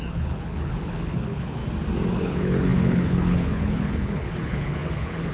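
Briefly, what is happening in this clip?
Steady road traffic noise from a busy street.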